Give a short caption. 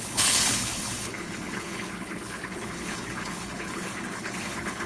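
Pot of water boiling with chopped vegetables in it: a steady bubbling hiss.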